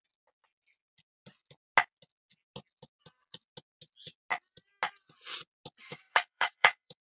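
Stone pestle (nora) pounding ginger on a flat stone grinding slab (shil): sharp stone-on-stone knocks, about three a second, starting about a second in, with a brief scrape near the middle.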